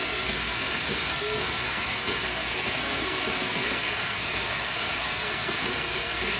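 Oxygen-fed glassworking torch flame hissing steadily while glass is melted in it.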